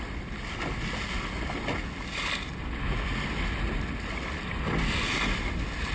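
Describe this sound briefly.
Water rushing along the hull of a Star keelboat sailing heeled over.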